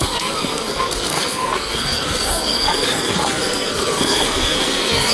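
Loose stones and gravel clattering and crunching under an RC rock crawler's tyres: scattered small knocks over a steady noisy hiss.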